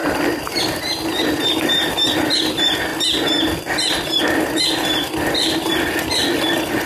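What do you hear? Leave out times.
Bicycle riding along a paved lane: steady tyre and drivetrain noise with an even, rhythmic ticking.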